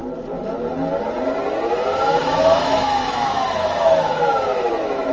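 Electric lumber-cutting saw switched on and running: the motor gives a steady hum with a whine of several tones that glide up and down, crossing about halfway through.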